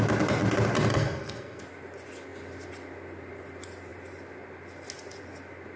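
A loud burst of rapid clicking and rattling for just over a second, then faint, scattered clicks of small plastic fan parts being handled, the pink plastic fan blade of a mini USB fan turned in the hands.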